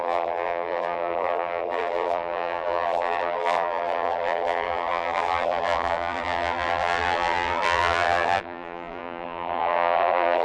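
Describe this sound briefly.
Eurofighter Typhoon jets taking off, their twin turbofan engines running at high power in a loud, steady roar.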